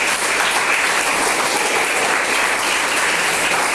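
A class of students applauding, many hands clapping at a steady level.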